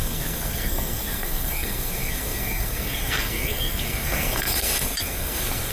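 A small bird chirping in a quick series of short rising notes, over a low rumble of wind and handling on the microphone, with a few sharp clicks in the second half.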